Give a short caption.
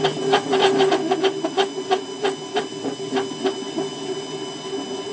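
7x12 mini lathe running steadily with a motor whine while a parting tool cuts into a spinning stainless steel bar.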